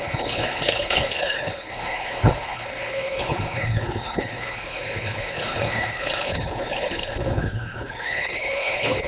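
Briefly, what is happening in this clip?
Electric mixer beating cake batter, its motor running steadily with a whine that rises and falls slightly in pitch.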